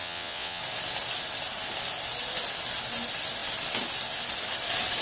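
Sliced onions frying in hot mustard oil in a pressure cooker, a steady sizzle. It grows a little louder near the end as the cooker is lifted and shaken to toss the onions.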